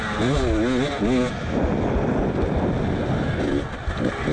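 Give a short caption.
KTM 300 EXC TPI two-stroke enduro motorcycle engine at full race effort, its pitch rising and falling repeatedly as the throttle is worked.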